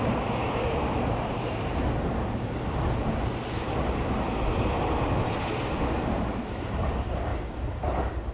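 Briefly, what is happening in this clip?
Seibu Laview limited express train running through a station at speed.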